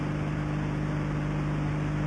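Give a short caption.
Steady electrical hum with hiss on an old analog video soundtrack.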